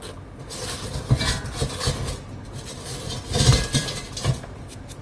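Beef patties being flipped by hand in an air fryer basket: pastry crust scraping and knocking against the basket in scattered short clatters, the loudest about two thirds of the way through.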